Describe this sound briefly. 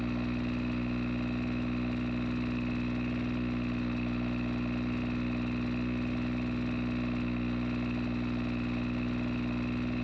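Fichtel & Sachs Stamo ST-204 single-cylinder two-stroke engine driving a generator, running steadily at an even speed during a test run.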